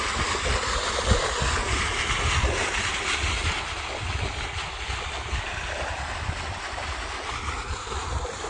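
Steady splash and hiss of a floating pond fountain spraying water, with wind buffeting the microphone. The splashing grows fainter about three and a half seconds in.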